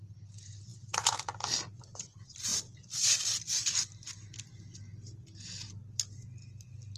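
Small plastic toy-car parts being handled and fitted by hand: a few brief scraping and rustling noises with small clicks, the loudest about a second in and again around three seconds in, over a steady low hum.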